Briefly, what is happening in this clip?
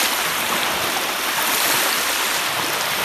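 Small sea waves breaking and washing up a sandy shore at the water's edge.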